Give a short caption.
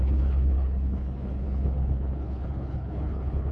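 A boat engine running steadily, a low even hum that holds through.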